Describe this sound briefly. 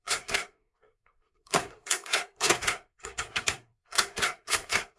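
Clover 810S manual Korean typewriter being typed on: keys and typebars striking the platen in quick runs of clicks, broken by short pauses between runs.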